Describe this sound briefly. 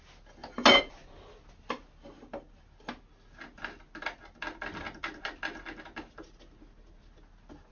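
Clattering knocks and scraping of wooden hive-box boards and a wooden assembly jig as its clamp knobs are tightened to squeeze the glued joints together.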